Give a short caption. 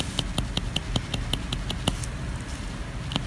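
A round shading needle in a manual microblading hand tool tapping pigment into practice skin by the soft-tap method: a quick, even run of light ticking taps.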